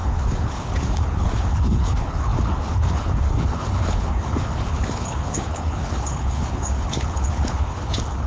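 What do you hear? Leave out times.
Footsteps of a person and a dog walking on a wet concrete sidewalk.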